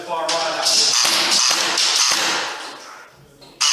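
Airsoft gunfire in a large, echoing room: a voice at the start, then three sharp cracks within about a second, and a loud sharp crack just before the end.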